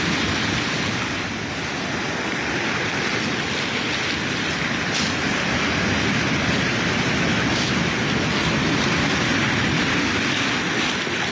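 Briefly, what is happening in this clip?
Small waves washing and breaking at the shoreline.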